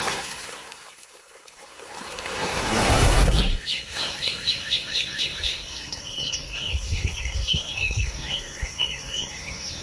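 A rushing whoosh that fades, swells again and cuts off sharply about four seconds in. Then birds chirp repeatedly, with quick rising and falling calls, over a faint steady high hiss.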